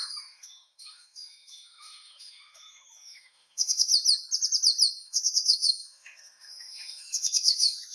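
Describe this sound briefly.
A songbird singing.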